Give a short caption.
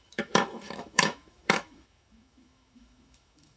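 Cardboard 2x2 coin holders being handled.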